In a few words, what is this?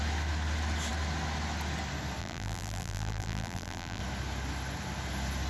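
ice resurfacer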